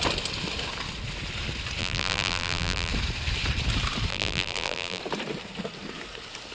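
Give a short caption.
Wind buffeting the microphone as a mountain bike rides along a trail, with a steady rushing hiss from the tyres rolling over dry fallen leaves.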